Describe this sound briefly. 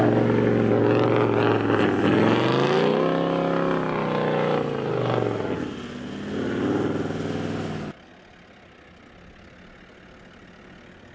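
Four-wheel-drive engine revving up and down as it is driven over soft sand dunes, the pitch climbing and falling with the throttle.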